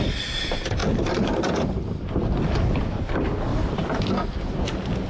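Wind rushing over the microphone on a small boat at sea, with a run of short irregular knocks and splashes as a hooked fish is lifted thrashing out of the water beside the hull.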